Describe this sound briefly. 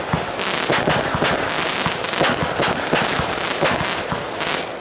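Fireworks battery firing a rapid, unbroken sequence of aerial shots.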